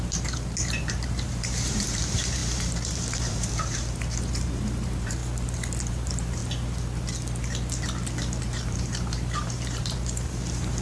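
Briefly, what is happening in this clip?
Tabby cat chewing chicken: faint, irregular wet smacks and clicks of jaws and tongue, many small ones in quick succession.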